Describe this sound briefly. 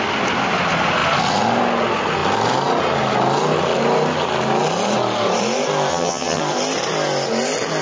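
Pickup engine of a lowered classic Dodge Power Wagon running as the truck rolls slowly by, its pitch rising and falling again and again with throttle blips.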